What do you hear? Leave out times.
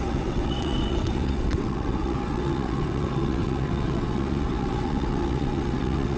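Steady low rumble of street background noise.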